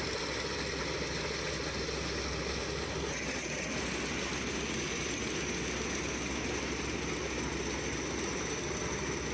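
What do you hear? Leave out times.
Preet 949T track-type combine harvester running steadily while cutting rice: engine and threshing machinery droning.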